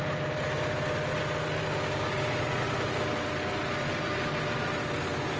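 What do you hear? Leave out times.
Two Norfolk Southern EMD diesel locomotives running as they approach and pass at trackside, their engines giving a steady drone.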